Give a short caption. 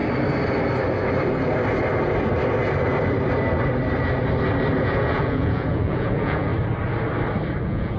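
Embraer E190 jet airliner's twin GE CF34 turbofans at takeoff power, climbing out and passing overhead.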